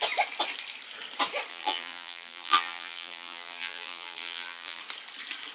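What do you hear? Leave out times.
Handling noises: scattered short knocks and clinks over a faint steady hiss.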